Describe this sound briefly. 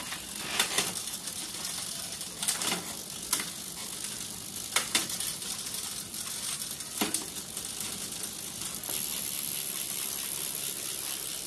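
Drivetrain of a Giant ATX 830-S mountain bike with Shimano Altus gearing, cranked by hand with the rear wheel spinning off the ground.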